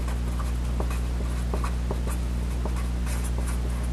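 Sharpie felt-tip marker writing on paper in short scratchy strokes, over a steady low electrical hum.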